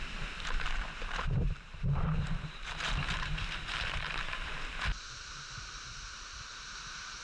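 Water sloshing and splashing in irregular bursts. About four and a half seconds in, this gives way suddenly to a steady, quieter rush of flowing water.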